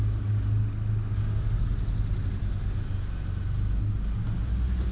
南湖, Dahu Township, Miaoli County - Night highway
Night highway, Outside the convenience store, traffic sound, Insect beeps, Binaural recordings, Sony PCM D100+ Soundman OKM II